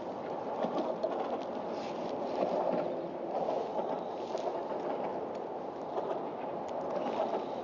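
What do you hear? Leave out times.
Water sloshing and lapping against a plastic kayak hull, a steady rushing wash with a few faint clicks.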